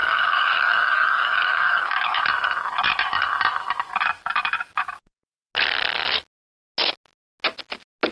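A hissing noise, steady for about two seconds, then breaking into rapid crackles, and in the second half only short bursts of hiss with dead silence between them.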